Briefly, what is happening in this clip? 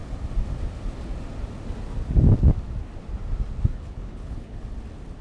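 Shallow surf washing around rocks, with wind rumbling on the microphone in gusts.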